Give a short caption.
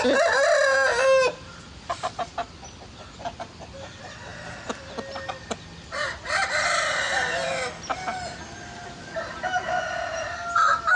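Roosters crowing and clucking, about six separate calls, some with rapid pulsed clucks.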